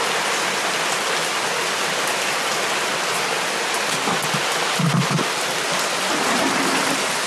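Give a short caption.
Heavy rain falling steadily on a wooden deck and the surrounding foliage, an even hiss.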